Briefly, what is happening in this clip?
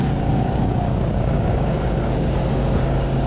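Go-kart engine running at speed on a track, heard from the driver's seat: a loud, steady drone whose pitch wavers slightly as the kart goes through the corners.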